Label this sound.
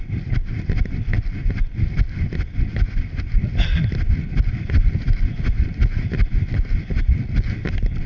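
footsteps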